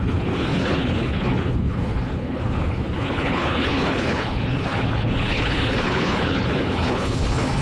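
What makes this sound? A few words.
freight train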